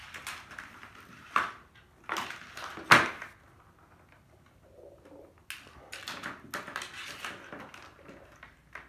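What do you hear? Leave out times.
Kittens pawing at plastic ball-track cat toys: on-and-off rattling and clattering of plastic.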